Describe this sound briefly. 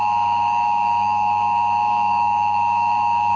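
Emergency Broadcast System attention signal.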